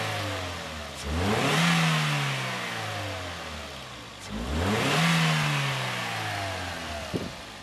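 Toyota Corolla GLi's four-cylinder petrol engine revved from idle in three quick blips, each rising fast and sliding slowly back down to idle; a fourth is already falling at the start. It is a sound check of the engine just after its tappets were set to cure a noise complaint.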